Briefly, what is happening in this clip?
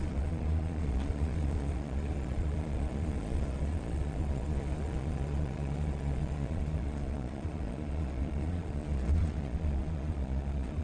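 Scania L94UB Wright Solar single-deck bus on the move, heard from inside: a steady low engine drone under road and body noise.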